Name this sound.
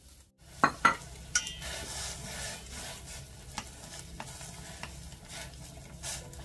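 frying food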